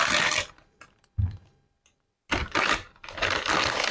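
Plastic packet of chocolate compound crinkling in several short bursts as it is handled, with one dull knock about one and a half seconds in as the slab of milk compound drops into a steel bowl.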